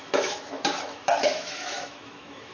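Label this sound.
spoon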